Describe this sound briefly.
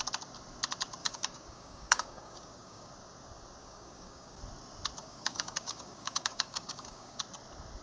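Typing on a computer keyboard.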